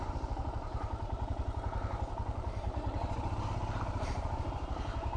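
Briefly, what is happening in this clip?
Royal Enfield Himalayan's 411 cc single-cylinder engine running steadily as the motorcycle is ridden, a continuous low pulsing of exhaust beats.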